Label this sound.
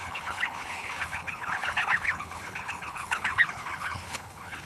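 turkey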